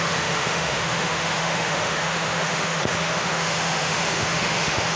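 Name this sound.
running water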